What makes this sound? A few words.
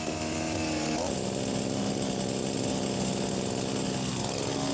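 brush cutter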